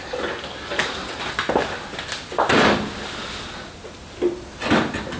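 Several short knocks and scrapes of objects being handled and moved about, the loudest nearly three seconds in.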